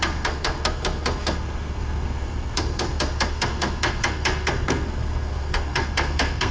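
Rapid light hammer taps, about six a second, on an old wheel bearing held against a new rear wheel bearing to drive it evenly into a Ford 8.8 axle housing, metal on metal. The taps come in three runs with two short pauses between.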